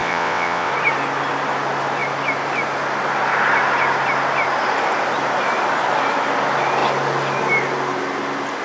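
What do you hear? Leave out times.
Steady outdoor background noise with a low drone, likely distant traffic.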